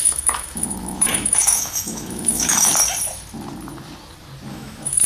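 Kitten growling in three or four low, rough stretches during rough play over a wand toy, with short scratchy noises on top.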